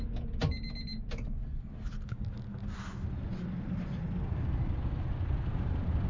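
Honda Civic's dashboard warning chime beeping in a regular on-off pattern, with a sharp click of the ignition key about three-quarters of half a second in; the chime stops soon after as the ignition is switched on. After that, a steady low rumble slowly grows louder.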